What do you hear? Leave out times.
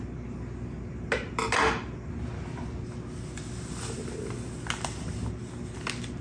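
Small clicks and crinkles of scissors cutting open a plastic packet of crystal compound.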